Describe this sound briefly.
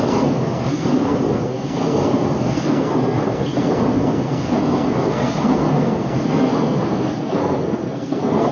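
Long JR Freight container train passing at speed close by.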